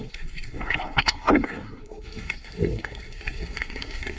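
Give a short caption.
Underwater sound heard through an action camera's housing: water gurgling and surging, with irregular sudden knocks.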